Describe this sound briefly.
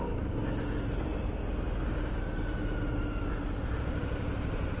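Motorcycle engine running under way, with wind and road noise on the rider's helmet microphone.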